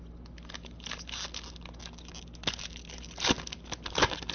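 Foil wrapper of a sealed trading-card pack crinkling and tearing as it is picked up and ripped open by hand, in irregular crackles with the loudest bursts near the end.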